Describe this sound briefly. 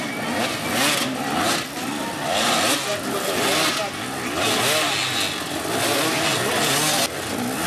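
Several enduro dirt bikes revving hard, their engines rising and falling in pitch over and over as they climb obstacles.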